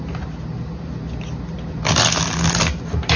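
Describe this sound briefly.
A deck of tarot cards being shuffled by hand.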